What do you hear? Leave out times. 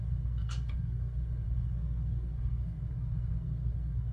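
Steady low hum of room equipment.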